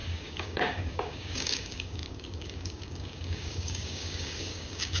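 Dry ingredients poured and worked into a stainless steel mixing bowl: a few light knocks against the bowl about a second in, then soft rustling and crackling of powder and crumbs.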